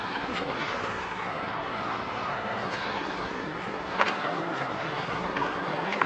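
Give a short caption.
Wind rushing over the microphone of a camera carried by a runner, with irregular footsteps on a gravel path showing as scattered short clicks.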